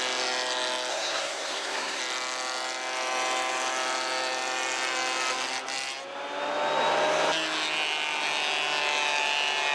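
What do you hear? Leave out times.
Benchtop thickness planer running and planing a board down to thickness, a steady loud motor whine whose pitch and level change several times as the cut loads and unloads it.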